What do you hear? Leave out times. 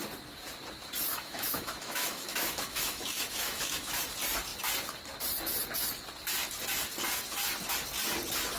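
Aerosol spray paint can fired in many short, irregular bursts of hiss, spotting layers of paint onto a panel for a fake patina.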